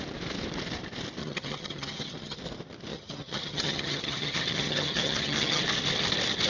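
Large geared beach reel paying out kite line, its gears whirring and ticking in a steady run that grows louder about halfway through, over wind noise.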